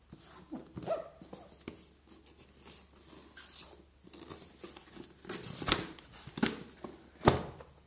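Cardboard tablet packaging being handled: soft rustling and scraping as the outer sleeve slides off the box, then three sharp knocks or clicks in the last few seconds.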